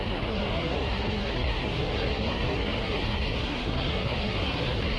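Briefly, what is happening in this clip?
Loud, steady rush of wind from the airflow over a camera mounted on the wingtip of a FOX aerobatic glider in flight.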